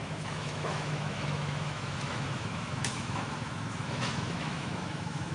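Steady low rumble of a motor vehicle engine running close by, with a single sharp click about three seconds in.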